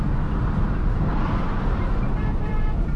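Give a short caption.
Engine and road noise heard from inside a Hyundai i20 driven at speed, a loud steady rumble.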